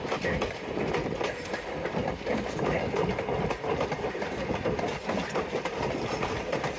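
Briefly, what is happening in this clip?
Railway passenger coaches rolling past, the wheels clicking and clacking over the rail joints over a steady rumble.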